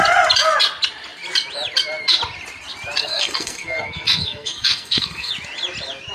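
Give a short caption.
Pigeons' wings flapping as they fly down and land among a mixed flock of fantail pigeons and chickens, many short sharp flaps through the whole stretch, with hens clucking and short high calls in between.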